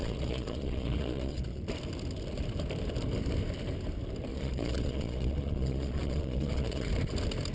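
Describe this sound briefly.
Mountain bike descending a dirt singletrack, heard from a GoPro on the rider: a steady low rumble of tyres and wind with frequent rattles and knocks as the bike runs over the rough trail.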